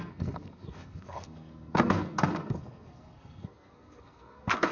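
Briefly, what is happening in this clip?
Thumps of a person running off a small springboard and landing on stacked foam gym mats.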